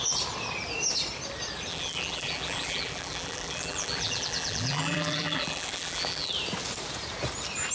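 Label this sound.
sheep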